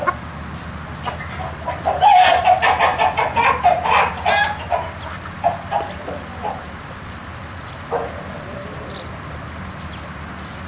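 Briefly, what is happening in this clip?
Chickens clucking: soft quick clucks.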